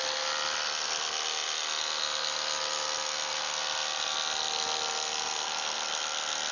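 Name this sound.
impact driver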